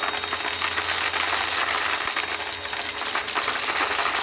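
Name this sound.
vacuum cleaner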